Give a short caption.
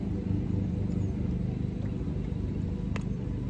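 Steady low rumble of a boat engine running on the lake.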